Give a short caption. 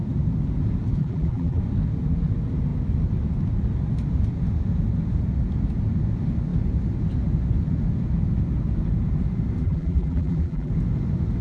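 Airbus A330-200 cabin noise on the approach to landing, heard from a window seat over the wing: a steady low rumble of the engines and the airflow past the airframe.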